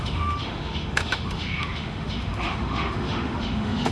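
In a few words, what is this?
chicken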